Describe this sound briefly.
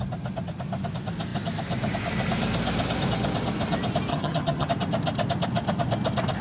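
Romney, Hythe & Dymchurch Railway 15-inch gauge Pacific steam locomotive No. 5 Typhoon working a train towards the listener, its rapid exhaust beats growing steadily louder as it approaches.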